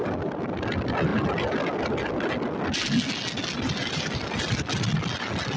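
A vehicle engine running on the move, with wind rushing on the microphone; the wind noise grows louder and hissier about halfway through.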